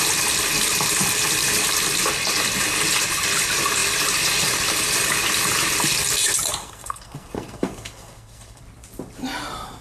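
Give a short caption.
Water running from a tap into a sink for hand washing.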